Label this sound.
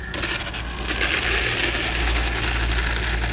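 model airplane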